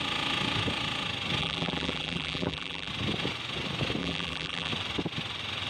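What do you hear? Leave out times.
Motorcycle engine running under way, with steady road and wind noise.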